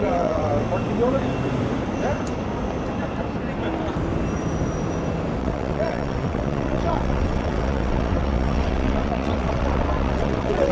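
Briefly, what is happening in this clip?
City street ambience.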